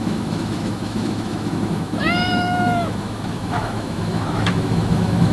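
Domestic cat meowing: one drawn-out meow about two seconds in, followed by a few faint rustles and a click.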